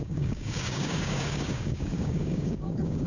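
Wind buffeting the microphone over the wash of choppy water, swelling in a gust about half a second in and easing off nearly two seconds later.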